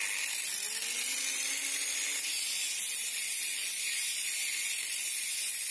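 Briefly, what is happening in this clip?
Hand-held electric disc sander switched on and run against the corner of a wooden boat strip, a loud steady whirring and rasp, sanding the edge smooth.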